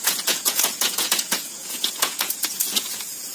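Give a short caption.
Split bamboo strips clacking and rattling against each other as they are handled and woven into a wall panel.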